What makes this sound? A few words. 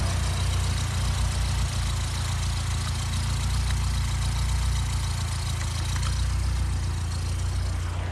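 car engine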